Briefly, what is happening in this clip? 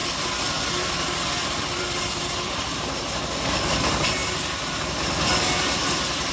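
Homemade band sawmill running, its blade sawing old teak boards in several passes. A high hiss comes and goes with each cut over a steady machine drone.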